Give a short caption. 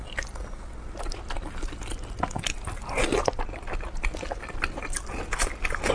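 Close-up wet biting and chewing on braised pig stomach, the tough, sticky skin bitten and torn with the teeth.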